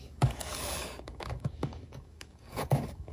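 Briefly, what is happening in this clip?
Scissors and hands working at the wrapping of a trading card box.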